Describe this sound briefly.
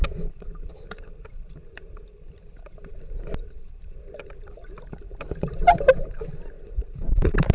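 Underwater sound picked up by a camera in its waterproof housing: muffled water noise with a low wavering hum that keeps dropping out and coming back, and scattered clicks.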